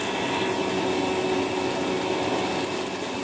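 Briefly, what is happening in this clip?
Sanyo SC-A7AX 1200 W bagged upright vacuum cleaner running at maximum motor speed, pushed back and forth over carpet as it picks up scattered rice and porridge oats.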